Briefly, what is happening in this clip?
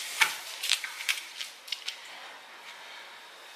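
A spoon spreading whipped topping in an aluminium foil pie tin: scattered light clicks and scrapes of the spoon against the foil.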